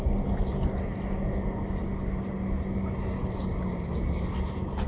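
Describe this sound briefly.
Boat motor running steadily.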